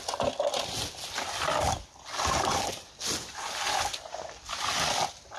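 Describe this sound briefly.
Berry-picking scoop raking through wild blueberry bushes.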